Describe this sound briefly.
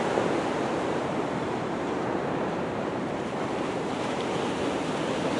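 Ocean surf from a typhoon swell breaking and washing in.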